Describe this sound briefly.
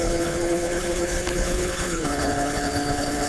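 Yamaha RX-King's single-cylinder two-stroke engine through a B2M aftermarket racing exhaust, heard from the saddle while riding.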